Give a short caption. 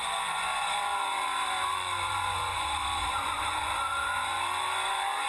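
In-car sound of a USAR Pro Cup Ford stock car's V8 engine at racing speed on a short oval.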